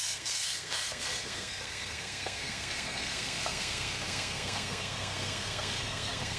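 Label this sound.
steam snowplow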